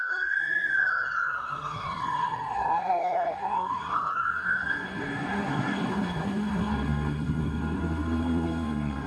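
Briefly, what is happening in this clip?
Fire engine running steadily.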